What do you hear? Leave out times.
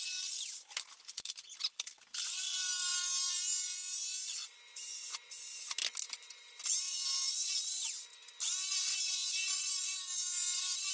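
Corded jigsaw cutting a thin hardboard sheet in a string of short runs, its motor whine rising as each run starts and dropping as it stops, with brief pauses between runs.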